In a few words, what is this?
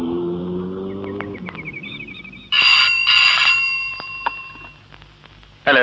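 bell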